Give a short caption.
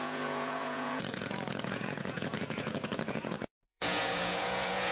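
Drag racing car engines in several edited runs one after another.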